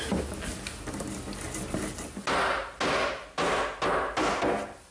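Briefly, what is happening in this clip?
A hammer driving finish nails into a wooden cabinet.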